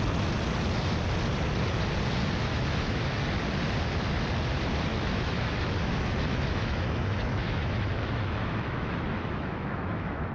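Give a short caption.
Wind rushing and buffeting over an exterior-mounted microphone as a Subaru WRX wagon drives at road speed.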